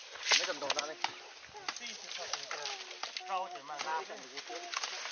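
Wooden sticks and firewood bundles knocking and clattering in a series of sharp knocks, the loudest about half a second in, as they are lifted and carried, with voices talking in the background.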